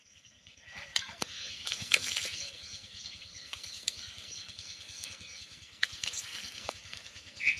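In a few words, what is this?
birds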